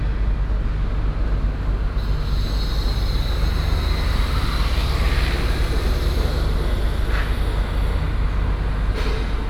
金城一路52巷, East Dist., Hsinchu City - Next to the construction site
Next to the construction site, traffic sound, Binaural recordings, Sony PCM D100+ Soundman OKM II